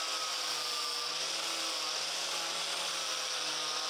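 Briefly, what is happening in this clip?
Angle grinder running steadily with a purple strip disc, stripping light mill scale from quarter-inch steel flat bar; an even whine that holds nearly the same pitch throughout.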